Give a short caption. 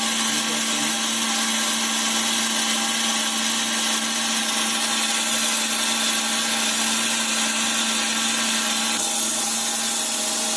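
Surface grinder running steadily, its wheel grinding the face of a worn hydraulic gear pump housing under flooding coolant, with a constant hum and a dense hiss. The pump face is being resurfaced to cure its leaking and loss of pressure.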